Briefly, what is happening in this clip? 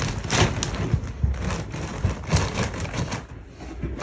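Clear plastic bag crinkling and rustling in irregular bursts as a dog burrows into it and shifts about inside it.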